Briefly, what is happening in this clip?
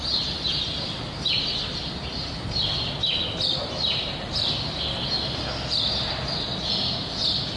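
Small birds chirping and twittering over and over, with the soft, rhythmic footfalls of a horse trotting on sand footing.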